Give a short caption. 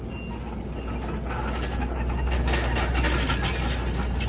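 Komatsu bulldozer's heavy diesel engine running under work, with steady low rumble and a run of metallic clanks and clatter from the tracks and blade.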